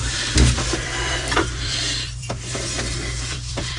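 One knock about half a second in, as a loose metal bracket is handled and set down, followed by a few faint clicks of handling over a steady low hum.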